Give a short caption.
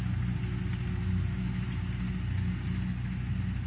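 Farm tractor's diesel engine running steadily at a low hum as it pulls a loaded trailer across the field.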